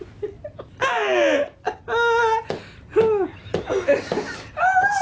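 A man singing in a high, strained voice with exaggerated wobbling vibrato. There is a falling slide about half a second in, a short held note, and a long wavering note near the end, with a woman laughing.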